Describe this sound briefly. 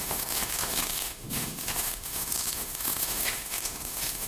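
Plastic bubble-wrap packaging crinkling and tearing as hands pull it open, in irregular bursts of rustling.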